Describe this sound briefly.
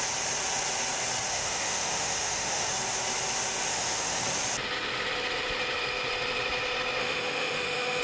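Drill press running as its bit bores through a braided katana handle with a hornbeam wood core.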